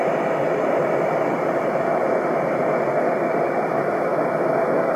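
Handheld kitchen blowtorch burning steadily with a loud, even rush of flame as it is played over a fish fillet to sear it.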